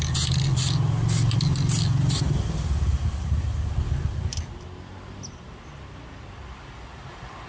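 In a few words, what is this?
spray can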